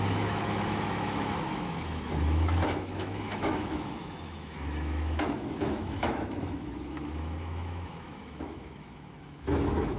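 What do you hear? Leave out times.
Mack MR front-loader garbage truck's diesel engine revving hard in repeated surges, with several sharp bangs and clanks between them.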